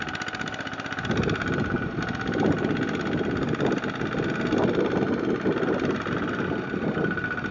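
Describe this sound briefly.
Two-wheel walking tractor's single-cylinder diesel engine running hard under load as it drags a loaded trailer through deep mud, its drive wheels churning in the rut.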